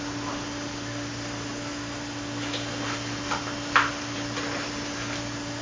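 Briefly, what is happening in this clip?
Steady electrical hum, with a few faint clicks and rustles from handling.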